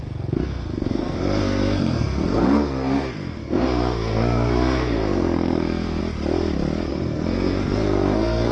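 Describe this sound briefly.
Enduro motorcycle engine heard from on board, revving up and down again and again as the rider opens and closes the throttle and changes gear over rough dirt track.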